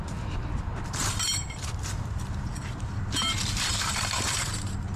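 Metal poles clanking together as they are picked up and handled, with ringing clangs about a second in and again about three and a half seconds in, over a steady low hum.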